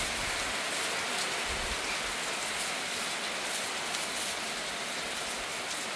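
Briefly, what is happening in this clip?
Heavy rain falling, a steady even rush without a break.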